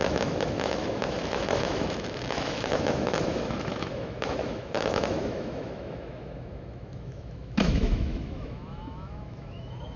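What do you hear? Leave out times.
Aerial fireworks display.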